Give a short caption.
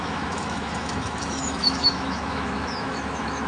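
Small birds chirping over and over in short high double notes, over a steady low rumble.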